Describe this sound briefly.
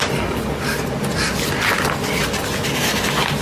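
Sticker sheets and planner pages being handled.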